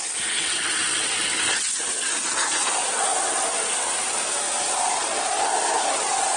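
Water from a garden hose spray nozzle running into a plastic drum onto charcoal in the bottom, a steady hiss and splash as the drum fills.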